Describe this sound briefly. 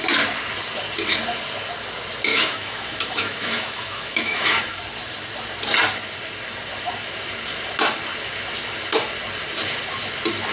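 Metal spatula scraping and knocking against a wok while stir-frying diced potatoes and carrots, over a steady sizzle.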